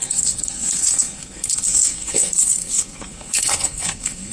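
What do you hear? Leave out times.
Grilled chicken pieces being pushed off skewers onto a banana leaf: repeated clicks, scrapes and leafy crinkles.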